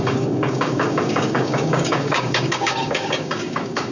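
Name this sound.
bolts and nuts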